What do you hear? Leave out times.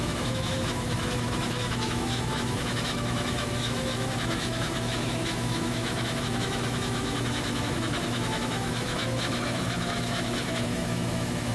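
Light brush bristles scratching on canvas in many short, quick strokes, over a steady low hum in the room.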